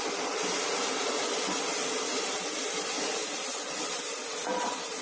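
Cluster beans and onion-garlic paste sizzling steadily in hot mustard oil in a pressure cooker, with one brief clink about four and a half seconds in.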